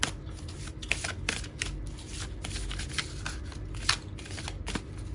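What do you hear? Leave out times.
A tarot deck being shuffled by hand.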